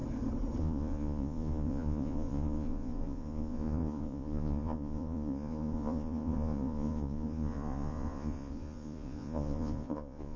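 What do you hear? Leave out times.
Steady wind rumble on a cyclocross bike's action camera microphone as the bike is ridden over a bumpy grass and mud course, with scattered knocks and rattles from the bike over the rough ground.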